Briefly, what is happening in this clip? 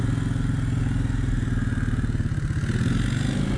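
2014 Honda Rancher 420 ATV's single-cylinder four-stroke engine running under throttle.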